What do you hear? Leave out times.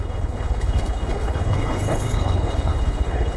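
GPX Demon GR165R's single-cylinder engine running at low speed in third gear.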